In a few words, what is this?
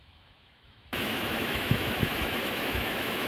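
waterfall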